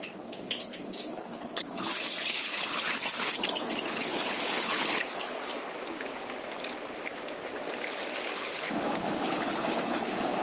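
Cooking oil being poured into a large cooking pot: a steady rushing pour of liquid that grows louder about one and a half seconds in and carries on.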